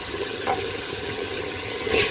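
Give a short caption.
Onion-tomato masala sizzling in oil in a clay handi while a spoon stirs it, with a few sharp knocks of the spoon against the pot. This is the roasting (bhuna) stage, frying the masala until the oil separates.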